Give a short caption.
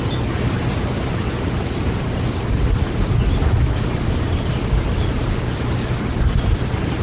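Steady high-pitched chorus of insects, like crickets, with a low background hum and a few soft low thumps.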